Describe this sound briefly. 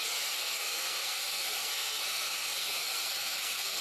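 Breaded chicken wings shallow-frying in oil in a cast-iron skillet, a steady sizzle.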